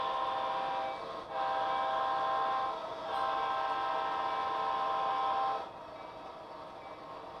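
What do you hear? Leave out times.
Recorded diesel air horn from an HO-scale model locomotive's sound system, sounding three steady blasts.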